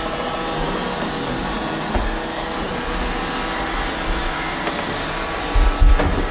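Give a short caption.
iRobot Roomba robot vacuum running with a steady whir from its motor and brushes. A few sharp knocks and clicks break in now and then.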